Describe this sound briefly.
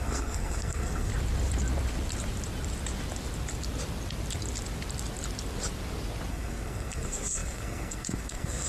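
Close-miked eating sounds: wet chewing and lip smacks, with many scattered sharp clicks and squelches as oily fingers pull meat off a curried goat head and work through rice.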